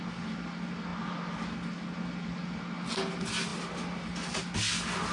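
Tape being pulled off its roll and pressed around a galvanized steel duct pipe: a low steady hum at first, then about three seconds in a sharp click and several short scratchy pulls.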